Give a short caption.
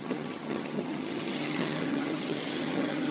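A double-deck electric regional train runs past close by, with a steady rumble of wheels on rail, clicks over the rail joints and a low hum that comes and goes.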